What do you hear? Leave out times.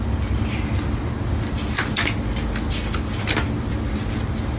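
Scattered light clicks and taps of small dashcam kit parts being handled, about eight in all at irregular intervals.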